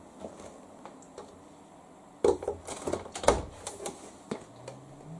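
Laundry being unloaded from a Hoover condenser tumble dryer: handling noise with a cluster of knocks and clicks about two and a half to three and a half seconds in and a sharp click near the end.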